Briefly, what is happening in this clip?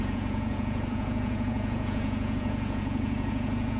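Caterpillar D11 bulldozer's diesel engine running steadily, heard close to its twin exhaust stacks.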